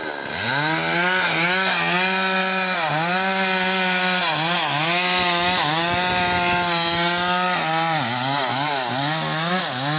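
Stihl chainsaw revving up from idle and cutting into a teak trunk at full throttle, its pitch dipping several times as it cuts. Near the end it drops back to idle.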